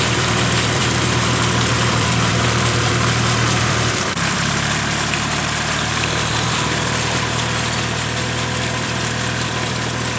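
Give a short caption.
Old Kubota tractor's diesel engine running steadily as the tractor pulls a leveling board through a flooded paddy on iron cage wheels.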